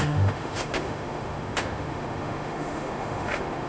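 Mostly quiet, with a few faint sharp clicks and knocks and a brief low hum just after the start: handling noise as a bass guitar is moved about.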